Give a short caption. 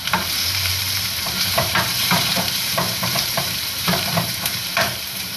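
Chopped onions sizzling as they fry in a stainless steel frying pan, stirred with a metal spoon that scrapes and clinks against the pan at irregular moments.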